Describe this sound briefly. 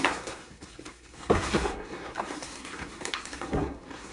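Dyed, baked gym chalk being crushed.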